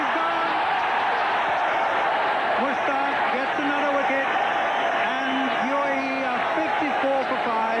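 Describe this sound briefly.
Large stadium crowd cheering and shouting after a wicket falls, with many individual voices yelling above a steady roar.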